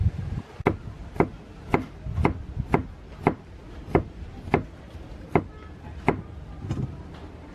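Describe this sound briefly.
Cleaver chopping fresh turmeric root on a round wooden chopping block.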